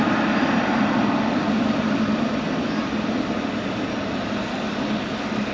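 Boeing 777F freighter's GE90 turbofan engines running at taxi power as the jet taxis, a steady engine noise that slowly grows fainter.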